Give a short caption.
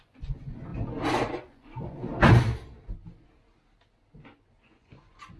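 Plastic chip bag crinkling in the hands as it is opened and handled, and chips rattling as they are shaken out of the bag into a bowl. The sound comes in irregular spells with short quiet gaps.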